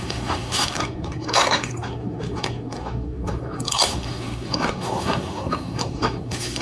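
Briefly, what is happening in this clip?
Close-up chewing and crunching of tortilla chips.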